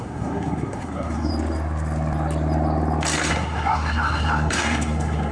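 A dog handler's two short calls to the dog, about three and four and a half seconds in, over a steady low hum.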